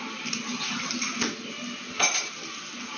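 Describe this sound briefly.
Kitchen knife slicing through red onion and knocking on a cutting board, in irregular sharp knocks.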